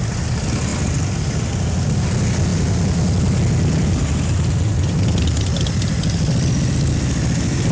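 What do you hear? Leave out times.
A long line of motorcycles, mostly Harley-Davidson V-twins, riding slowly past. Their engines run loudly and steadily as one continuous low drone.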